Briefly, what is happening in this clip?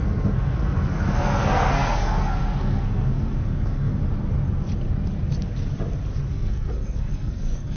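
Steady low rumble of a car's engine and tyres heard from inside the cabin while driving slowly.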